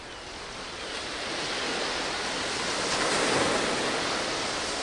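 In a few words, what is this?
surf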